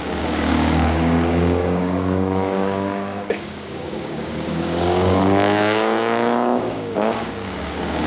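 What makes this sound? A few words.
car engine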